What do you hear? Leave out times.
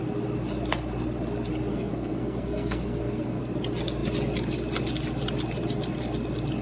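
Gloved hands pinching and rolling bread dough into balls: soft squishing with small crinkles and ticks from disposable gloves, scattered irregularly, over a steady hum.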